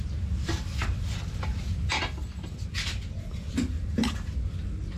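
A hammer strikes a metal hook being driven into a brick wall, about six sharp blows at uneven intervals over a steady low rumble.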